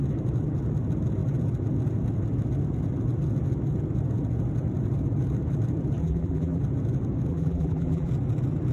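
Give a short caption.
Steady low drone of a passenger jet in cruise, heard inside the cabin: engine and airflow noise.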